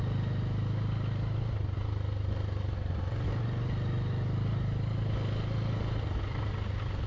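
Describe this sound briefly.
Motorcycle engine running steadily while riding along a rough dirt track, its note dipping and picking up again a few times, under a steady hiss of wind and road noise.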